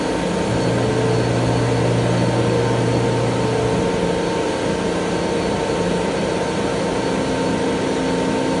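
ALCA 2030 ACT CNC router running, spindle turning at 15,000 rpm while the axes traverse: a steady machine whine with a low hum that comes in at about one second and drops out about three and a half seconds in.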